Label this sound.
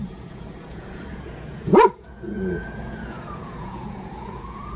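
siren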